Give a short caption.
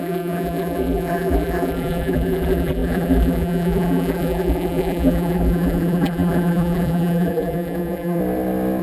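Aprilia Tuono motorcycle engine heard onboard at track speed.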